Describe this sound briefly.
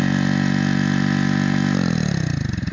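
Honda Grom's single-cylinder engine through a short aftermarket "shorty" exhaust, idling with a fast, even pulse.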